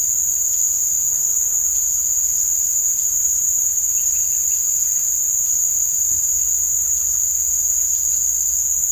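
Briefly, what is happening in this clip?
Steady, high-pitched chorus of insects shrilling without a break, with a fainter pulsing insect trill beneath it.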